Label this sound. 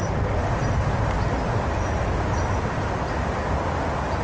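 ambience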